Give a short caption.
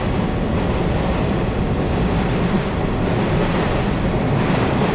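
Taiwan Railway EMU700 electric multiple unit heard from inside the carriage while running: a steady rumble of wheels on rail with bouts of clacking over the rail joints.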